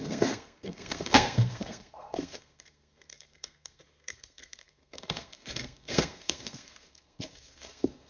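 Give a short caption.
A cardboard shipping box being opened: a box cutter slicing through packing tape, tape tearing, and cardboard flaps scraping and thudding in irregular bursts.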